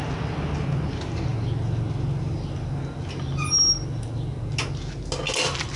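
A steady low background rumble, with faint scattered clicks as kittens eat wet food off a board. There is a short high chirp about three and a half seconds in and a sharp knock a little before the end.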